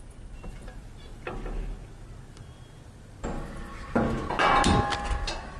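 A gas grill's side burner is lit with a click lighter and hisses steadily from about three and a half seconds in. Then a nonstick skillet is set on the burner's metal grate, with a couple of sharp knocks that ring briefly.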